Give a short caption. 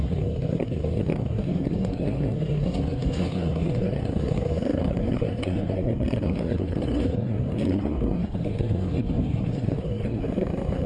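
Dirt bike engine heard close from on board, revving up and falling back again and again as the rider accelerates and shuts off around the track.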